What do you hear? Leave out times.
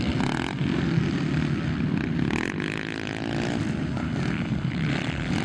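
Motocross bikes racing, several engines running hard at once.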